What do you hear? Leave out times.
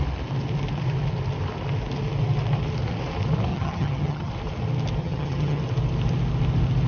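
1986 Subaru Brat's flat-four engine running at low road speed, a steady low rumble, with the tyres crackling and crunching over a gravel road, heard from inside the cab.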